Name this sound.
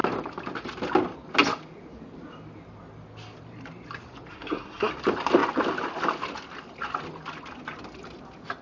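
water splashing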